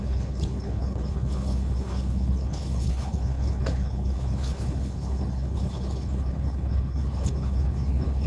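Outdoor ambience: a steady low rumble with an insect's fast, even chirping high above it, and a few faint clicks.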